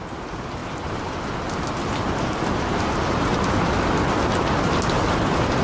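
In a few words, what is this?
rain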